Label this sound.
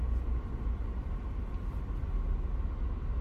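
jet engine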